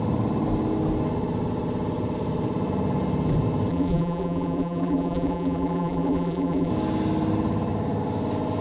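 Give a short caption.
Tokyu 8500 series electric train standing at a platform, its onboard equipment giving a steady, many-toned hum, with a few light knocks.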